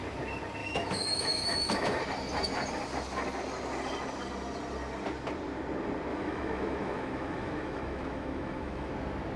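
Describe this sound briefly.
Enoshima Electric Railway (Enoden) tram running close by.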